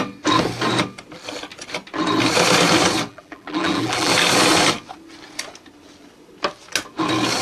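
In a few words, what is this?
sewing machine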